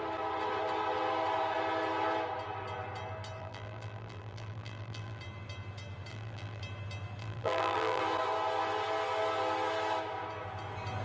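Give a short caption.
CSX freight diesel locomotive's air horn sounding two long blasts, a short one and a long one, the grade-crossing signal, over the steady rumble of the approaching train. After the last blast the train's cars roll past loudly.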